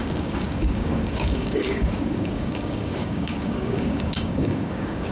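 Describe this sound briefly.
A person chewing and biting flaky fried paratha close to the microphone, with scattered short mouth clicks and smacks. Now and then the paratha is torn by hand.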